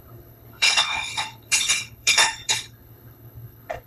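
A spoon scraping sliced celery and sausage off a plate into a cooking pot in four quick, sharp scrapes, then one light knock near the end.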